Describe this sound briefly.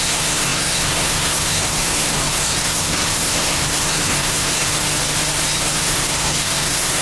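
Steady, even hiss of static with a constant low electrical hum underneath, unchanging throughout; no other sound stands out.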